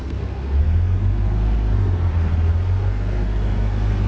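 Safari truck's engine running with a low, steady rumble that grows louder about a second in as the truck gets under way.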